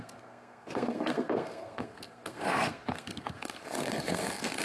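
Hands handling and opening a cardboard trading-card hobby box: a quick run of crackles and clicks, with a longer rustle of wrap or cardboard about two and a half seconds in.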